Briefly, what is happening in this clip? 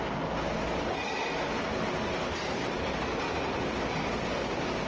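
Loud, steady mechanical running noise with a continuous rattle, typical of a commercial dish machine at work in a dish room.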